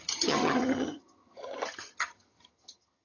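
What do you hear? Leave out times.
Steel parts of an old Singer sewing machine being handled and taken apart by hand: scattered clinks, clicks and taps of metal pieces and a screwdriver.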